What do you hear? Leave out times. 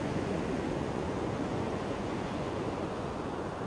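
Pacific Ocean surf breaking on a sandy beach.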